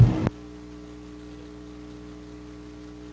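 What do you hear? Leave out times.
Pulpit gooseneck microphone being handled.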